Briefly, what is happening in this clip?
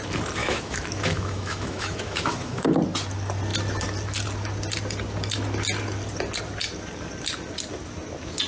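A person chewing a mouthful of rice and stir-fry close to the microphone, with frequent short clicks and taps of wooden chopsticks against a ceramic bowl.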